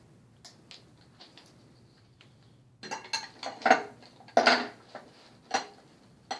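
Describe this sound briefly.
Hard clicks and clattering of makeup items being handled, picked up and set down close to the microphone.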